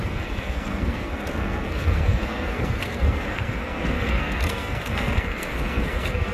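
Wind buffeting the microphone, with scattered faint sharp clicks and crackles from the crust of an advancing aa lava flow as its clinker cracks and shifts.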